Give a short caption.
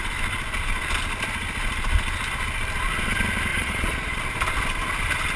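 Dirt bike engine running steadily as the bike is ridden over a rough, rocky trail, with scattered sharp ticks through it.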